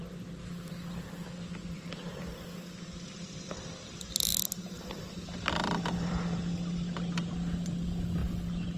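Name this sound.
motor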